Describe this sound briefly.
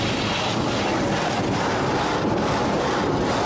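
Sonny's tunnel car wash at work, heard from inside the car: water spray and red cloth curtain strips rubbing and washing over the windshield and body make a steady loud rush, with a faint steady hum underneath.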